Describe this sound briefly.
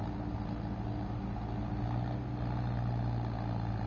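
Mahindra tractor's diesel engine running under load as it pulls two loaded sugar cane trailers through deep mud: a steady engine drone whose pitch shifts a little.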